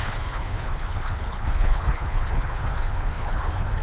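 Wind buffeting the microphone with a steady low rumble and a few faint bird chirps. Right at the start, the high whine of a small electric RC plane trails off as it flies past and away.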